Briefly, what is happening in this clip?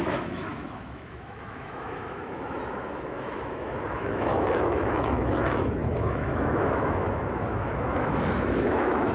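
Single-engine F-16 fighter jet in a display flight. The engine noise swells early, stays loud.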